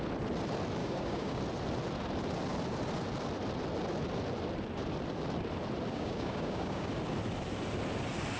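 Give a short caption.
Heavy diesel trucks, a Hino 500 trailer truck and a UD Nissan Diesel container tractor, passing close in traffic: a steady, dense rumble of engines and tyres with wind buffeting the microphone.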